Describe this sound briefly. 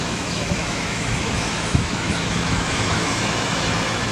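Street traffic noise.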